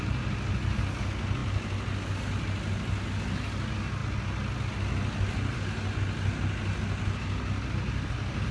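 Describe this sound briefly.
Steady low mechanical hum with a constant noisy rush over it, from a turning children's fairground ride, heard from on board.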